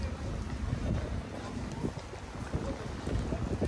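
Wind buffeting the microphone, a low, uneven rumble.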